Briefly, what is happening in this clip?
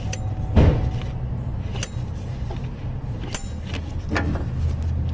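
Scattered clicks and knocks of hands and tools working at the alternator.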